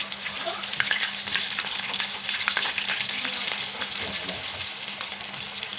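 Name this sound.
frying chicken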